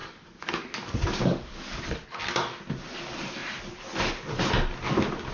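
Cardboard shipping box being opened and handled: irregular scrapes, rustles and light knocks of the flaps and box, with a plastic-bagged coil of coaxial cable and bubble wrap sliding out onto a wooden table.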